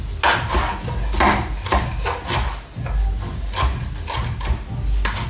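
Kitchen knife roughly chopping fresh parsley on a wooden cutting board: a string of irregular chops, the sharpest about half a second and a second in.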